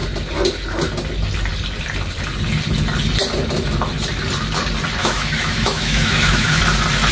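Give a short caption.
Hot oil sizzling in a wok while a metal ladle stirs through chopped vegetables, with frequent short clicks and scrapes of the ladle against the pan.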